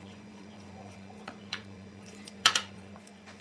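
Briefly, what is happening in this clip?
Light kitchen handling sounds while dough is being made: a few short clicks and knocks.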